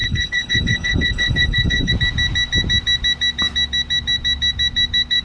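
TOPTES PT520B+ combustible gas leak detector sounding its alarm: rapid, evenly spaced beeps at one high pitch, starting just after the opening. The alarm signals that the sensor is picking up butane released from a lighter, with the reading climbing to about 15 %LEL.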